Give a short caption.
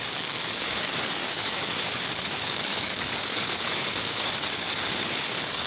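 MAN marine diesel engine running loud and steady at about 1,800 to 1,900 rpm under load, with boost pressure building, and a steady high-pitched whine over the engine noise.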